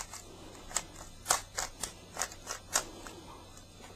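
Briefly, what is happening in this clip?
Plastic 3×3 Rubik's cube being turned fast in the hands: rapid, irregular clicking and clacking of its layers snapping round, in quick runs with short pauses between them.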